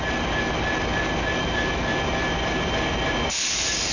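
Amtrak diesel locomotive idling at the platform, a loud steady low rumble. A sudden loud hiss starts about three and a half seconds in.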